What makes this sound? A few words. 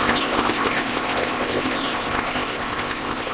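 fountain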